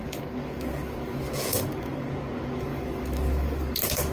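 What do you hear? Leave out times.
3D-printed plastic chain links clicking and rattling against each other and the print bed as they are peeled up and flexed by hand.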